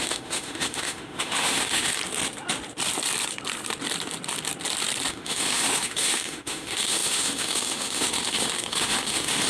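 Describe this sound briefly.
Plastic courier mailer bag crinkling and rustling as it is cut open with scissors and the folded garment inside is pulled out, with irregular sharp crackles throughout.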